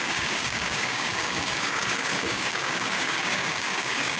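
Food sizzling in a hot pot on the stove: a steady crackling hiss that cuts off suddenly at the end.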